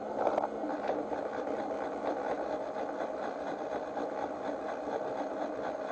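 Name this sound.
miniature train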